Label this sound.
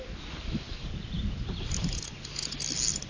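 bird call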